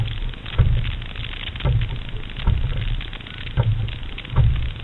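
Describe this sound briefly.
Fluidesign single racing scull being rowed with short drill strokes.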